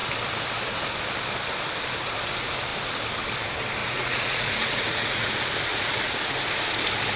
羅馬公路, 長興里 Fuxing Dist., Taoyuan City - stream
stream, Cicada, traffic sound, birds sound, The plane flew through
14 August, 16:05